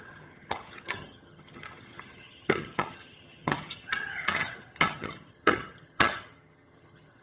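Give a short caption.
A steel spoon tapping and scraping on a banana leaf and the rim of a steel bowl as grated chocolate is pushed into the bowl.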